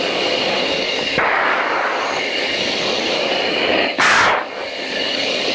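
Steady rushing hiss of jet flight noise heard over the aircraft's cockpit audio, with one sudden loud burst of noise lasting under half a second about three-quarters of the way through.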